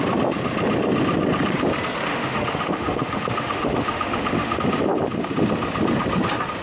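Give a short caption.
Cat 420F backhoe loader's diesel engine running while the backhoe boom and extendahoe are worked, with a steady high whine over the engine.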